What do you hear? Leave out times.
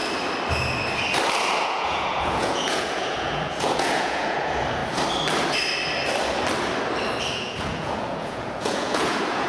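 A squash rally.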